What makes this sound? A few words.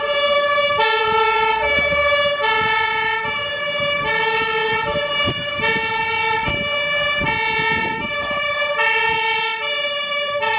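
fire engine siren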